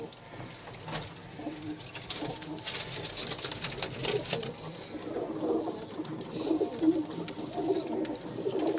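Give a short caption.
Rampuri highflyer pigeons cooing over and over in short, repeated calls.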